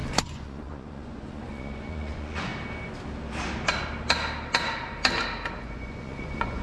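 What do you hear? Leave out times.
Forklift repair-shop noise: a steady machine hum.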